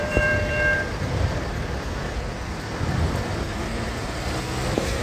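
Steady road and traffic noise on wet pavement at a railroad grade crossing. A steady chord of tones from the crossing area cuts off about a second in.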